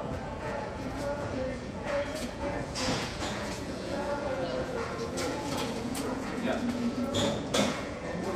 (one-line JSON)
{"title": "The Home Depot Emeryville 5", "date": "2010-11-18 03:10:00", "description": "The Home Depot Emeryville", "latitude": "37.83", "longitude": "-122.28", "altitude": "8", "timezone": "US/Pacific"}